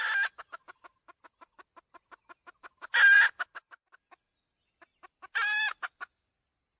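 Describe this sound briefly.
Red junglefowl hen calling.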